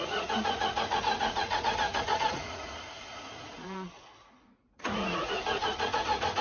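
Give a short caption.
1978 Dodge pickup's engine being cranked by the starter in two tries, a rhythmic chugging that turns over without catching.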